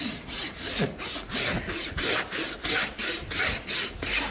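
Farrier's hoof rasp filing a horse's hoof wall in regular back-and-forth strokes, about three a second, levelling and rounding the trimmed hoof before shoeing.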